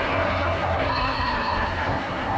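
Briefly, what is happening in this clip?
Large sports hall ambience with a steady murmur of background voices.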